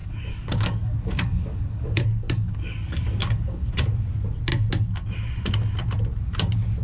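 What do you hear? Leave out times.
Socket wrench ratchet clicking in short runs as the wheel's lug nuts are snugged down by hand, over a steady low hum.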